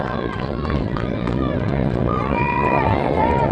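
Sideline game sound at a soccer match: a steady rumble of wind on the microphone, with indistinct shouts and calls from players and spectators. The sound jumps abruptly a moment in, where the footage is cut.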